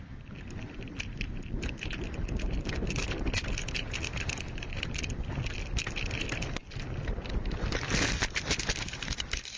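Dog sled running fast over snow: a continuous rushing scrape with many small knocks and clatters. It grows louder about a second in and eases off near the end.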